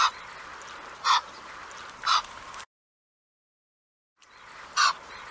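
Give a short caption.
Egyptian goose calling.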